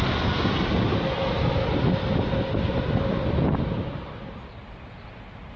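Engine noise of a twin-engine jet airliner on final approach, just past overhead and moving away, a steady rush that drops off sharply about three and a half seconds in, leaving faint background noise. A few short clicks are heard just before the drop.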